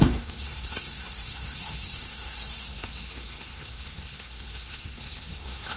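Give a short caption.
Snapper fillets frying in garlic butter in a nonstick skillet: a steady sizzle.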